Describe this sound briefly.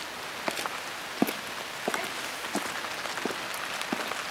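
Steady rain falling on wet stone paving, a continuous hiss broken by many short, sharp taps of drops.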